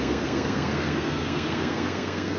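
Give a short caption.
Tabby kitten purring close up while being stroked, a steady low rumble that slowly grows quieter.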